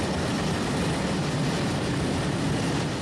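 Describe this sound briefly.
Freight train of open high-sided wagons rolling past close by, a steady rumble of steel wheels on rail.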